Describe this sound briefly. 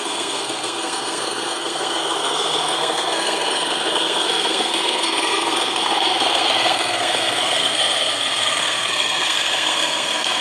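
Model Class 37 diesel's factory-fitted DCC sound decoder playing its English Electric engine sound through the model's small speaker as the locomotive runs.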